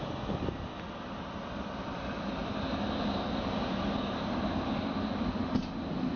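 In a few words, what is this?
diesel locomotive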